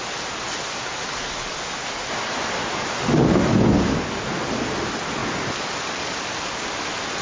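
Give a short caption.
Thunderstorm.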